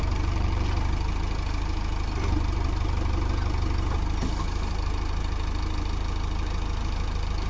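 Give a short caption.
JCB 3DX backhoe loader's diesel engine idling steadily.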